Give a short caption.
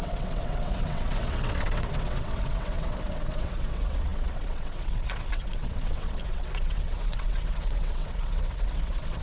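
A car driving on rain-wet streets, heard from inside the cabin: a steady low rumble of engine and tyres with a faint hiss above it, and a few light knocks.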